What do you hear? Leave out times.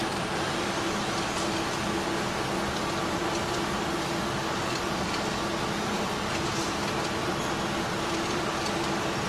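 Model Union Pacific DDA40X diesel locomotive running along layout track with its passenger cars: a steady running hum with a constant tone under a wash of wheel and motor noise.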